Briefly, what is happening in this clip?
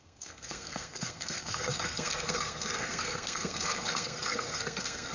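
Fuel pouring from a 5-gallon plastic jug through a flexible-spout funnel into a backhoe's fuel tank.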